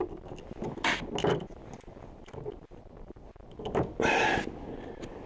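Multimeter test leads and an alligator clip being handled on a workbench: a few light clicks and taps, with a short louder rustle about four seconds in.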